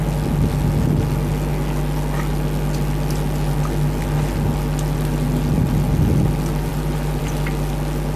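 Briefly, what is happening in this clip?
Wet squishing of hands rubbing thick masala marinade into a whole raw chicken, in a few short spells, over a steady low hum.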